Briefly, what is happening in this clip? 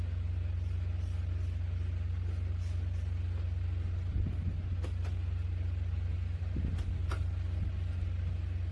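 A steady low rumble throughout.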